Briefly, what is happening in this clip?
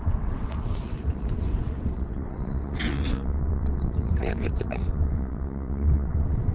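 Mute swans and cygnets feeding with their bills underwater in the shallows: irregular splashing, sloshing and clicking of water and bills, over a steady low rumble.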